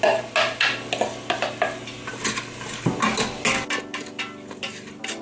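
Wooden spoon knocking and scraping chopped carrots and onions out of a bowl into an Instant Pot's stainless steel inner pot: a quick run of sharp clacks. About three and a half seconds in it turns to quieter stirring of the vegetables in the pot.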